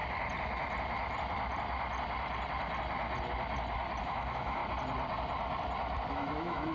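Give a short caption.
HO scale model train rolling on its track, heard close up from a camera riding on a flatcar pushed by a Southern Pacific Cab Forward model: a steady, loud rolling rumble and hum of wheels and motor.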